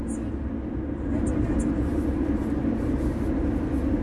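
A car driving, with a steady low rumble of road and engine noise and a few faint, short high clicks.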